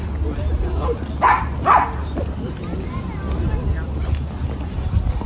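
A small dog barking twice, about half a second apart, roughly a second in, over the steady murmur of a walking crowd's voices.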